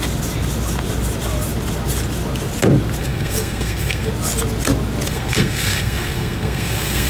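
A few light knocks and clicks of trading cards and packs being handled and set down on a tabletop, the loudest about three seconds in and two more about two seconds later.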